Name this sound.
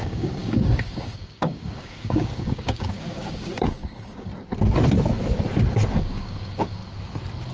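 car door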